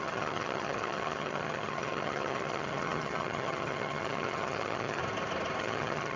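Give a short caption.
Compact tractor's engine running steadily at close range, with a steady hum and no change in speed.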